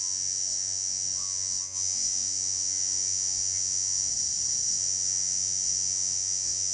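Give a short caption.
A steady, high-pitched chorus of insects.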